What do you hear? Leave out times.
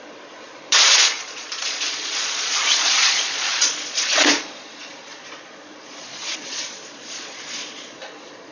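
Cardboard boxes and their paper and wrapping being handled: rustling and scraping in bursts.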